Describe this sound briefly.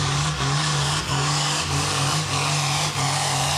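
Modified diesel farm tractor engine at full throttle pulling a weight-transfer sled. It runs hard and steady.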